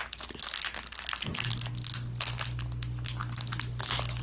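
Foil wrapper of a Pokémon booster pack crinkling and crackling as it is torn open by hand. A low steady hum comes in about one and a half seconds in.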